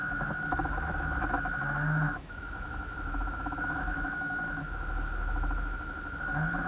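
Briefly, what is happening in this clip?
Small electric motor of a radio-controlled boat running, with a steady whine over a lower hum that rises and falls in pitch again and again as the throttle is eased on and off.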